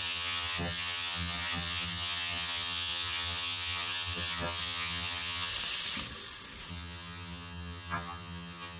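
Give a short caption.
Butter frying with a steady sizzle in a hot nonstick wok, with scattered taps and scrapes of a spatula stirring against the pan.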